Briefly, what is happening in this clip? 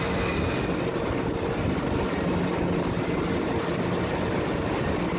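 São Paulo Metro train pulling into the platform and standing with its doors open, a steady rumble of rail traffic and the train's running equipment.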